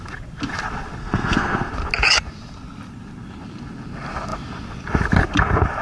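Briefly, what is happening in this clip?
Handling noise from a camera being lowered into an ice-fishing hole.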